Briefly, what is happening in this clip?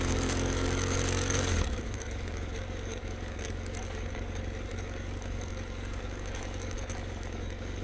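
BMW F800ST's parallel-twin engine through a Blue Flame twin-port exhaust with both baffles in, running low and steady.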